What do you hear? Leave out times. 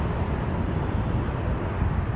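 Boeing 777 jet airliner flying low overhead on final approach with gear down.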